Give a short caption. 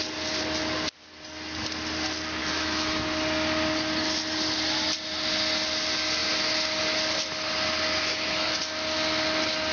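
Bobcat S630 skid-steer loader's diesel engine running steadily, a constant hum.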